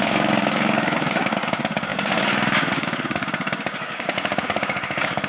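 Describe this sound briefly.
Riding lawn mower's engine running under load, rising and falling in speed several times, with a rapid rattling and knocking over it.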